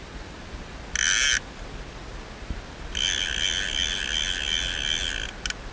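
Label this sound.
fishing reel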